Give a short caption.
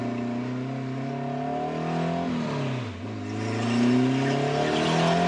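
Honda K-series engine in a Smart car pulling hard, heard from inside the cabin.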